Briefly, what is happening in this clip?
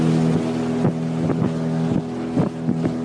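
Small boat's motor running steadily under way, with water rushing past the hull and wind on the microphone.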